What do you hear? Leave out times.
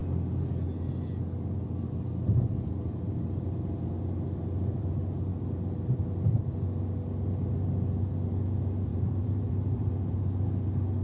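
Car engine and road noise heard from inside the cabin while driving on a highway: a steady low drone.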